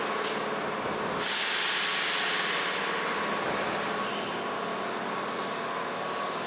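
Keihan Railway electric train standing at a platform, with a steady hum underneath. About one and a half seconds in, compressed air from its air brake system is let out in a sudden loud hiss that slowly fades.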